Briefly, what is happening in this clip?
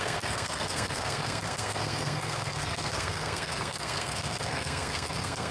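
Pork belly and wood ear mushrooms sizzling and bubbling in their sauce in a metal pan as a spatula stirs them, with a few sharper knocks.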